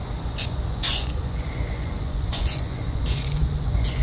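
Nylon zip tie being pulled tight around a bundle of wires, its teeth ratcheting through the locking head in about five short zipping pulls.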